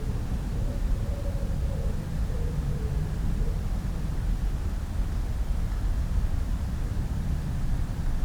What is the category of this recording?
Soundscapes > Nature